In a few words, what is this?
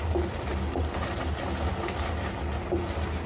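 spatula stirring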